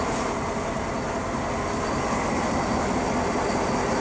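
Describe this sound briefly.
SNCF diesel locomotive's engine idling steadily.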